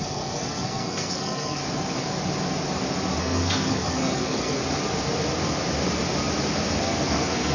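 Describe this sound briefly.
MTR M-Train electric multiple unit pulling away and accelerating, heard from inside the car: the traction motors give a whine that rises in pitch while the rumble of wheels on rail grows steadily louder.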